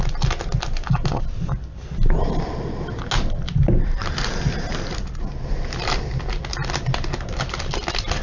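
Foil-lined wrapper of a 2020 Topps Tribute card pack being torn open and crinkled: a faint crackle of small clicks, with a couple of sharper snaps about three and a half seconds in.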